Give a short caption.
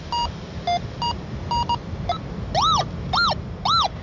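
Minelab Go-Find 66 metal detector signalling a buried target: short beeps at two pitches.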